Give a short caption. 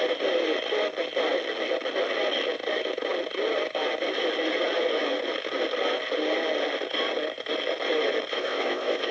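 Weather radio receiver's speaker putting out steady crackling static with no voice.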